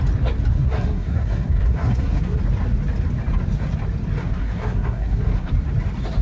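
Steady low rumble of a moving bus's engine and road noise, heard inside the passenger cabin, with faint scattered rattles.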